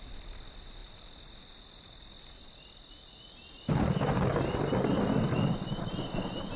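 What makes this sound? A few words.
insect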